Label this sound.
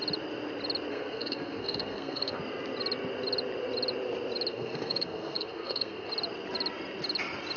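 cricket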